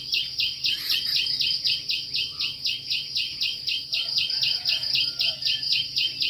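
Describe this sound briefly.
Outdoor insect chorus: a steady high-pitched buzz.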